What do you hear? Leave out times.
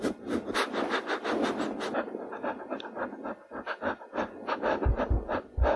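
Dry fallen leaves crackling and rustling as they are handled, a fast run of crisp clicks.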